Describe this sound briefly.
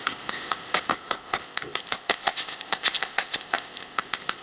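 Knife being batoned through a turkey's backbone with a wooden stick.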